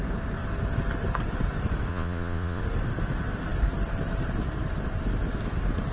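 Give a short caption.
Car driving along a road, a steady rush of engine, tyre and wind noise.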